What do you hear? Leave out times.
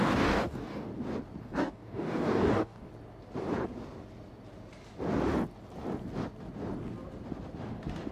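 Irregular rustling and handling noises.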